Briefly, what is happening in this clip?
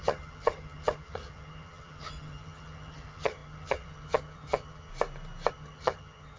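Kitchen knife slicing cucumber on a wooden cutting board.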